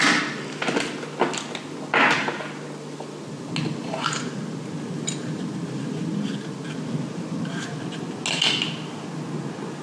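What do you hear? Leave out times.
Chocolate shell of a Kinder Surprise egg cracking in the hands.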